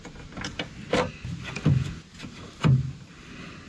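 Hand tools knocking and clinking on the mower's steel body as a spanner is worked on a small nut and bolt: a few sharp knocks, the three loudest about a second apart.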